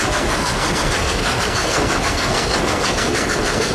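Narrow-gauge steam locomotive working its train, the exhaust beating in a steady, even rhythm of about six or seven chuffs a second over a constant hiss.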